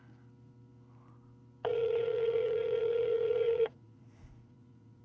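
Telephone ringback tone heard down the calling line: one steady ring lasting about two seconds, about two seconds in, the sign that the dialled number is ringing and has not yet been answered. A faint line hum underlies it.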